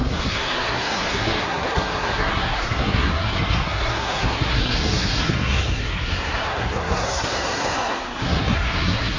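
Wind buffeting a skier's action-camera microphone at speed, a heavy rumble, over the hiss and scrape of skis sliding and carving on firm snow. The hiss swells a few times as the skis turn.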